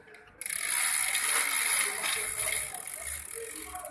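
Hand ratchet clicking rapidly as the valve-clearance adjuster on an engine's rocker arm is turned. It starts about half a second in and runs for about two and a half seconds, then clicks again briefly near the end.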